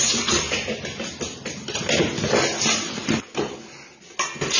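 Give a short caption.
Stainless steel food bowl of dry kibble clattering on a tiled floor.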